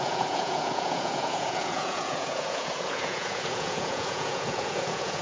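Small waterfall splashing steadily into a shallow stream pool: an even rush of falling and churning water that fades in at the very start.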